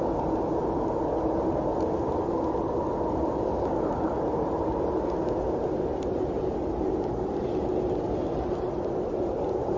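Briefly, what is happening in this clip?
Steady rumble of a moving train, even and unbroken, with a few faint clicks now and then.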